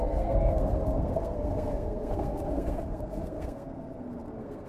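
Harley-Davidson LiveWire electric motorcycle's motor whining while riding, over a low rumble. The whine sinks slightly in pitch and grows quieter over the last couple of seconds as the bike eases off.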